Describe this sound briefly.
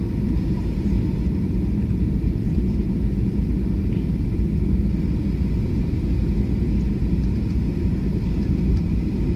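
Cabin noise of a Boeing 737-400 airliner on final approach with flaps extended: a steady low rumble of its CFM56 engines and airflow, with a faint steady whine above it.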